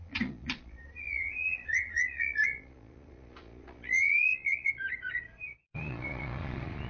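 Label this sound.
white-rumped shama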